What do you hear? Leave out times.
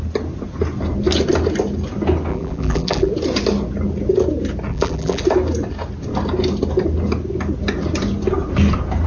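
Feral rock pigeons pecking seed from a small bowl, a quiet, rapid patter of beak taps heard through window glass.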